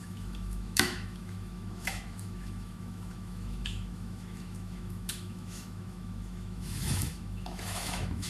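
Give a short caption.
Wet squelching, sticky smacks and drips of hands rubbing a marinade into raw fish fillets on a plate. The sounds come irregularly over a steady low hum.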